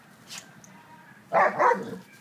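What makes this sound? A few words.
dog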